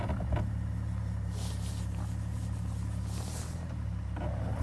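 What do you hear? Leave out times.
Jeep Cherokee XJ engine running steadily at low revs.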